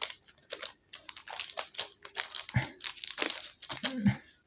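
Paper and plastic packaging crinkling and rustling as it is handled while unboxing a doll, with a couple of soft knocks.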